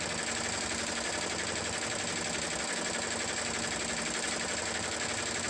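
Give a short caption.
Ricoma RCM1232C two-head commercial embroidery machine running, both heads stitching in a fast, even clatter over a steady hum.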